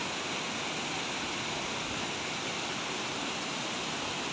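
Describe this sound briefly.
Mountain waterfall cascading over rock ledges and boulders: a steady rush of falling water, a little louder for the first moment.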